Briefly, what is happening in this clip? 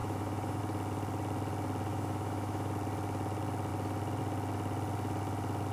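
A steady, loud low hum, unchanging throughout, with no sound from the filmed scene itself.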